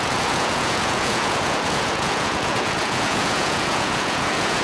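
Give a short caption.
Long strings of red firecrackers (pagara) going off in an unbroken, rapid rattle of bangs.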